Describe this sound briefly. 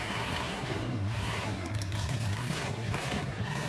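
Engines of several full-size demolition derby pickup trucks revving hard and unevenly, rising and falling as they accelerate through the mud.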